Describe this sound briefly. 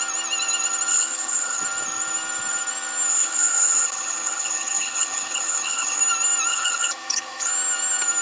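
Orbital sander with 400-grit paper running against a fiberglass boat hull's gel coat, scuffing it so paint will adhere.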